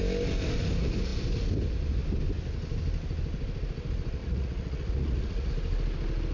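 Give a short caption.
KTM Duke motorcycle engine running on the move.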